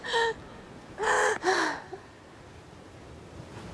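A woman gasping and sobbing: two short breathy cries in the first two seconds, then only a faint hiss.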